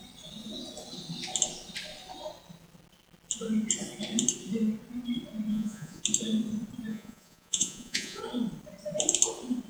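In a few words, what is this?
keyboard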